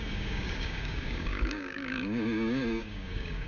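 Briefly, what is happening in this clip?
2007 Yamaha YZ250's two-stroke single-cylinder engine being ridden hard, its pitch repeatedly rising and falling with throttle and gear changes, over a steady rushing noise with clatter.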